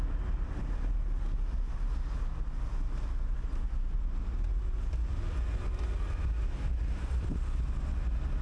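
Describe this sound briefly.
Car driving on the road: a loud, steady low rumble of road and engine noise, with wind buffeting the microphone.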